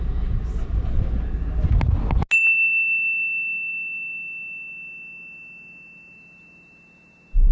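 Bus engine and road rumble heard from inside the bus, ending in a few sharp clicks. Then a cut to silence and a single high bell-like ding that rings on and fades slowly for about five seconds. Loud bus rumble comes back near the end.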